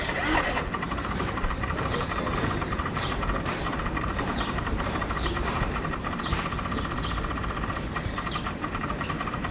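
Small birds chirping in repeated short, falling chirps, over a steady high-pitched buzz with a fast flutter that sets in about half a second in.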